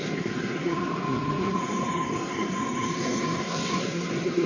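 Automatic car wash tunnel machinery running with a steady rumble and wash noise. A thin high squeal comes in briefly near the start and again, held for about three seconds, through the middle.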